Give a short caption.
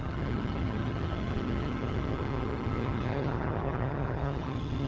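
Motorcycle engine running on the move, its pitch stepping and sliding up and down with throttle and gear changes.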